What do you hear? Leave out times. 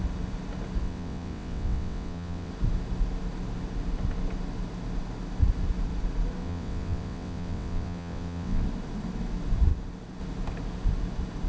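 A steady low machine hum with an uneven rumble beneath it.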